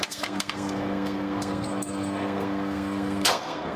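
A .40-calibre Glock pistol fires a single sharp shot about three and a half seconds in, after a few faint clicks near the start. A steady low two-tone hum runs underneath.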